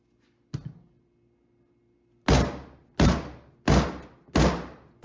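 A rubber mallet strikes the back of a 1926 Ford Model T's differential ring gear to drive it off the differential case. One light tap comes first, then five hard blows in a steady rhythm, about one and a half a second, each with a short ringing tail.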